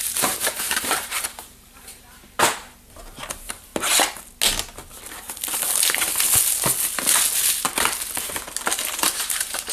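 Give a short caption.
Hobby box of trading-card packs being opened by hand, its wrapped packs pulled out and stacked, with crinkling pack wrappers, cardboard scrapes and small irregular taps.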